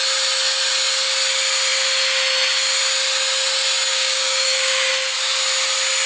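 Cordless drill running steadily at low speed, spinning a foam polishing pad over a plastic headlight lens to buff it with polishing compound: a steady motor whine over the hiss of the pad rubbing.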